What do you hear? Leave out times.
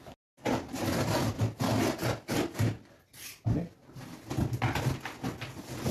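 Irregular knocks, scrapes and rustles of a large cardboard box being handled on a tiled floor and its cardboard being opened, with short quiet gaps between.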